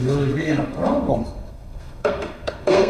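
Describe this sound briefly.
A riding mower's plastic battery box cover being worked into place by hand.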